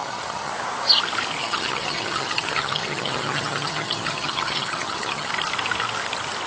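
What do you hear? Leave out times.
Hot water from a solar heater's PEX outlet pouring into a glass measuring cup, a faint steady splashing and trickling with fine fizzing crackle.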